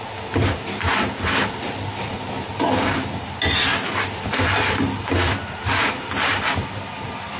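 A paratha being pressed and turned on a hot nonstick tawa with a spatula: about a dozen short scraping, sizzling strokes between about a half and six and a half seconds in, over a faint steady hiss.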